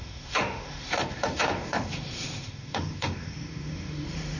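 Sharp, irregular metallic clicks and taps, about eight in the first three and a half seconds, from hands working on the fuel-injection parts of a diesel engine that will not start. A faint steady low hum carries on underneath.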